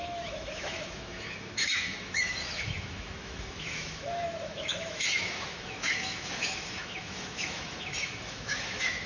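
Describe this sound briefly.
Infant long-tailed macaque crying: many short, sharp high squeals.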